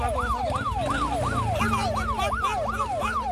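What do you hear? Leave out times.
Police siren wailing in a fast yelp.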